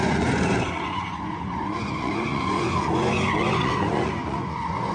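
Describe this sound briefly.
Pickup trucks doing burnouts and donuts: engines revving up and down again and again while the rear tyres squeal and skid on the asphalt.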